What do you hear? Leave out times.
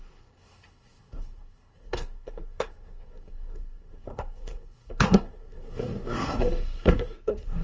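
Clicks, knocks and scraping as the case of a hot air desoldering station is turned over by hand and a screwdriver is picked up and worked at the screw holes.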